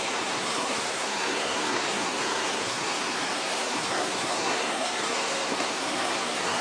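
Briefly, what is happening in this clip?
Mountain stream cascading over granite boulders: a steady, loud rush of white water that never lets up.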